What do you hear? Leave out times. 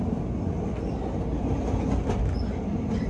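CTA Red Line rapid-transit train running between stations, heard from inside the car: a steady rumble of wheels on rail with clickety-clack from the track.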